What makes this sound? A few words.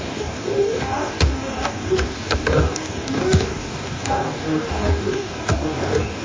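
slime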